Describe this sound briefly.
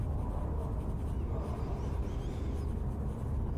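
Writing on paper.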